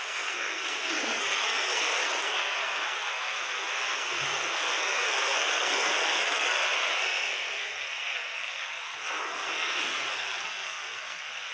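A steady rushing noise like surf washing on a shore, swelling slowly over several seconds and easing again near the end.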